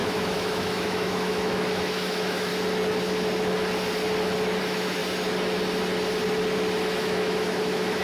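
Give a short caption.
Sukhoi Superjet 100 jet airliner running at idle on the apron: a loud, steady jet rush with a steady whine and a lower hum under it.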